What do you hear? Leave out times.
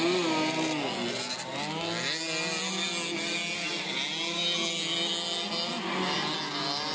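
Several tuned 50cc racing moped engines at once, each whining up and down in pitch as the riders accelerate and back off around the dirt track.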